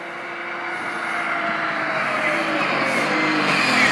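BMW E36 M3's straight-six engine running hard as the car approaches at speed, the engine note growing steadily louder.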